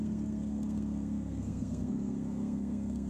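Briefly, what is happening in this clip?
Can-Am Renegade ATV's Rotax V-twin engine running under changing throttle.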